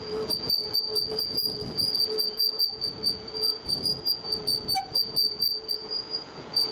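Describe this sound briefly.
Wheels of a South Western Railway electric multiple-unit train squealing on curved track as it moves slowly, with a steady two-pitched squeal, one low and one high, held almost throughout over the rumble of the wheels.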